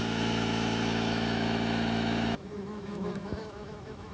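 A portable tyre-inflator compressor runs with a steady electric hum while reinflating a plugged flat tyre. The hum cuts off abruptly about two and a half seconds in, leaving the faint buzzing of yellowjackets flying around a bowl of water.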